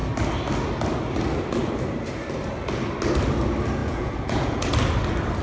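A football being worked with quick inside-foot touches and toe taps. Boots knock the ball and step on artificial turf in a quick, uneven run of soft taps and thuds.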